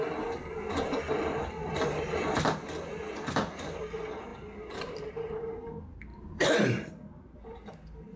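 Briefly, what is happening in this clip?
Small Lego WeDo motor running with a steady whine, driving the Lego goalkeeper back and forth through its gearing, with plastic clicks and knocks from the mechanism.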